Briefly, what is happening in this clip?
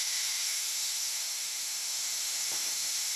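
Vertical band saw ripping a long mango-wood timber lengthwise: a steady, hissing cutting noise.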